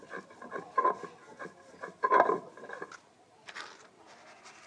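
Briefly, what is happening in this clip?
Hand stone scraped back and forth over a flat grinding stone, crushing seeds.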